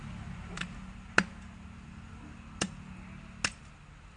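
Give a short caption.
A heavy curved knife chopping chicken feet on a wooden block.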